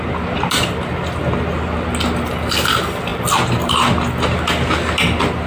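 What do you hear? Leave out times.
Close-up biting and chewing of crispy marinated kalaso (lizardfish), eaten by hand, with short crunches and mouth clicks.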